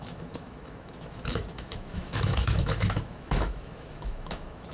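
Typing on a computer keyboard. Scattered keystrokes, then a quick run of them in the middle and a single sharper click about three and a half seconds in.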